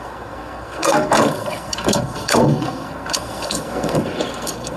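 Semi-trailer landing gear (dollies) being cranked up by hand: a run of irregular metal clanks and clicks from the crank handle and gearing, starting about a second in.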